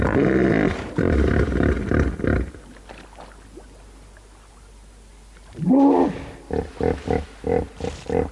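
Hippopotamus calling. A run of deep, pitched grunting honks lasts about three seconds and then falls quiet. About five and a half seconds in comes one long drawn-out call, followed by a rhythmic series of about ten short honks, three or four a second.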